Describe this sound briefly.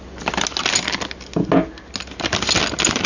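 A clear plastic bag crinkling as it is handled.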